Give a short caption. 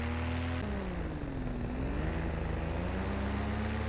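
Paramotor engine and propeller running in flight, a loud steady drone whose pitch wavers with the throttle.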